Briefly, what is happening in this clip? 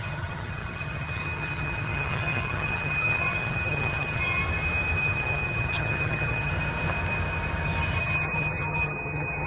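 Diesel freight locomotives rolling slowly past with a steady low engine rumble.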